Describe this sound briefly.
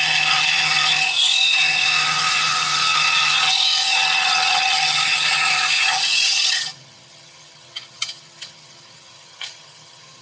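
Scroll saw running.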